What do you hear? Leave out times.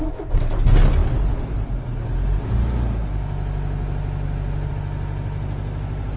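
Cold start of a Mercedes-Benz 608D's four-cylinder diesel engine.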